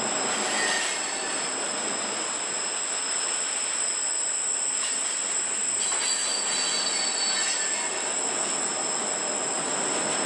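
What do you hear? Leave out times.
Flatcars loaded with continuous welded rail rolling past, with a steady high-pitched squeal over the rumble of the cars.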